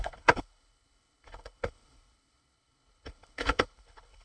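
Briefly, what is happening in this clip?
Computer keyboard typing: keystrokes in several short bursts with pauses between, a command being typed into a terminal.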